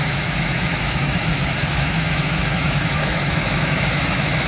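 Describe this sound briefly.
Northrop F-5 fighter jets' twin J85 turbojet engines idling, a steady high turbine whine over an even low noise that does not change.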